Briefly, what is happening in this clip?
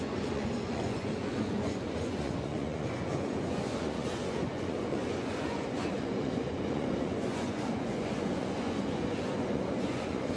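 A long freight train's container wagons rolling past at speed: a steady loud rumble and rattle of wheels on rail, with scattered clicks.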